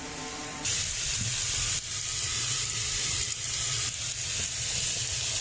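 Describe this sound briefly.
Minced-meat kebab sizzling in a foil tray on hot coals inside a clay tandoor: a steady hiss over a low rumble.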